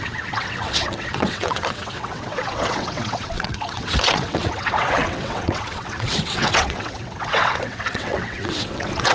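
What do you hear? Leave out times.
Water splashing and sloshing at the side of a small outrigger fishing boat, rising in uneven surges, with scattered sharp knocks and clicks.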